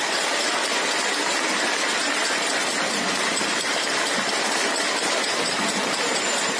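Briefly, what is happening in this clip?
Many people across neighbouring balconies and rooftops clapping and beating steel plates and pots with spoons and sticks, a continuous clattering, clinking din that holds steady. It is the Janta curfew's collective clapping salute for essential workers.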